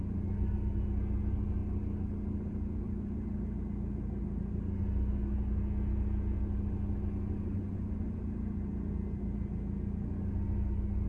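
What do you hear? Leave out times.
Car engine idling, heard from inside the stationary car's cabin.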